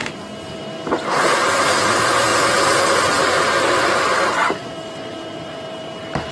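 Water running from a tap into a clear plastic container for about three seconds, starting about a second in and stopping sharply. A few small knocks come before and after it.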